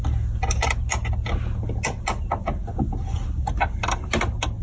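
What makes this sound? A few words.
hand tool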